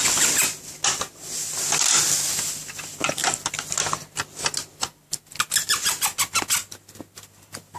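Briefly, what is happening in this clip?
Young Alaskan Malamute puppies scrabbling and rustling on a shag rug: irregular scratchy rustles and light clicks that come and go.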